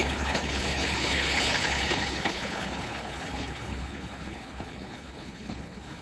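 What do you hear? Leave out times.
Diesel train passing over a level crossing: a steady engine drone with wheels clattering over the rail joints.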